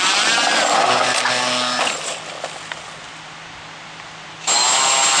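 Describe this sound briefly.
Electric motor and propeller of a foam RC plane spinning up: a rising whine over a rush of prop wash.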